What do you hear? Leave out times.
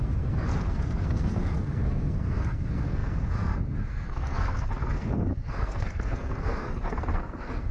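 Wind buffeting a helmet-mounted action camera's microphone over a constant low rumble, with irregular clatter and a few brief lulls: a downhill mountain bike running fast over rough ground.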